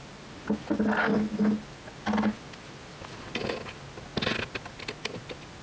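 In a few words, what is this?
magnet handling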